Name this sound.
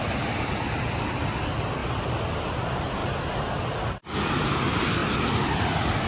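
waterfall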